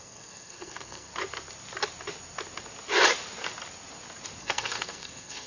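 Steady high insect drone with scattered crackling and rustling as a pole sickle (egrek) works at an oil palm's fronds and fruit-bunch stalk, with a loud rasping scrape about two and a half seconds in and a sharp crack near the end as the cut goes through.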